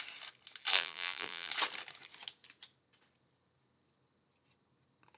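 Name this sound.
pack wrapper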